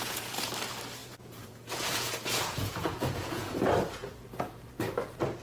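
Rustling and handling of packaging as a small boxed item is dug out of a cardboard box, with a few light knocks in the second half.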